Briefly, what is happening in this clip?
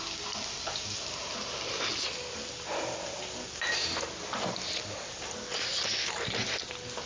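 Fried rice sizzling steadily on a hot grill plate, with chewing and a few sharp clicks of spoon and chopsticks.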